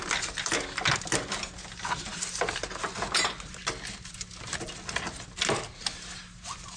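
Scattered clunks, scrapes and rattles of a starter motor being worked up and out of a crowded engine bay past wiring and brackets, with a sharper knock about five and a half seconds in.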